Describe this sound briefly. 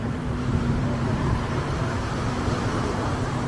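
A steady engine hum over a wash of outdoor noise.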